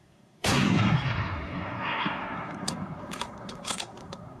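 A single rifle shot, sudden and loud, with a long echo that rolls and dies away over several seconds, followed by a few sharp clicks. The spotter's call just after takes it for another hit on the bull elk.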